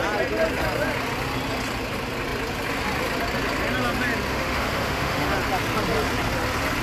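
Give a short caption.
A bus engine running steadily close by, under the talk of a crowd.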